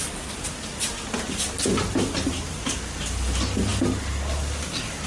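Cloth duster rubbing writing off a whiteboard, with short scrapes and knocks. A low hum sets in about two seconds in and stops near the end.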